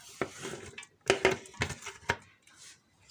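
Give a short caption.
Chopped tomatoes and onions being tipped and pushed by hand off a glass dish into a metal pressure cooker.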